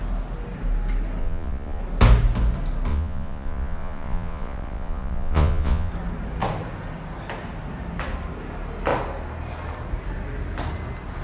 Cl., Medellín, Antioquia, Colombia - Baños Bloque 6
Descripción
Sonido tónico: líquidos
Señal sonora: Puertas cerrándose, canillas, inodoro
Micrófono dinámico (Celular)
Altura 1.20 cm
Duración 3:13
Grabado por Luis Miguel Henao y Daniel Zuluaga Pérez